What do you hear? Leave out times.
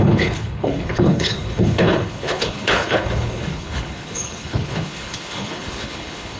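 Metal knocks and clanks from fitting an aluminium bilge pump mount into the boat hull.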